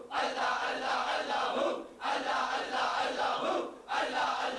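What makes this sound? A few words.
group chanting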